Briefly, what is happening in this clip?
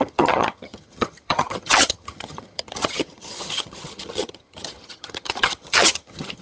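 Painter's tape ripped off the roll and torn, with plastic masking film crinkling as it is spread and pressed over a cabinet opening.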